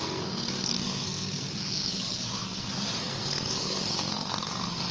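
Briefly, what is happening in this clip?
A long convoy of motorcycles riding past one after another into a road tunnel, their engines running and echoing off the tunnel walls, with single bikes rising and falling in pitch as they pass.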